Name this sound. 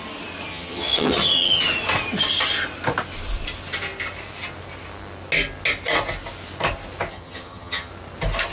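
vacuum cleaner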